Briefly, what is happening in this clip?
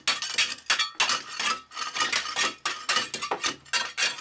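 Hand trowels scraping and tapping against a brick wall, working mortar into the joints, in quick irregular strokes with two short pauses.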